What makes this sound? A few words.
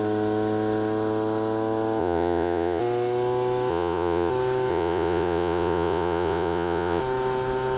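scooter engine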